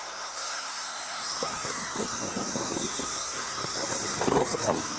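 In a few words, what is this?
electric toothbrush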